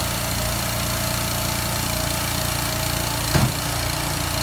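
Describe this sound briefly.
Small gas engine powering a trailer's hydraulic container lift, running steadily with a fast pulsing beat while the lift handles a portable storage container.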